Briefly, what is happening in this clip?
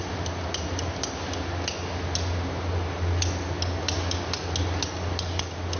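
Red ratchet PVC pipe cutter clicking in quick, irregular snaps as it is squeezed through a PVC pipe.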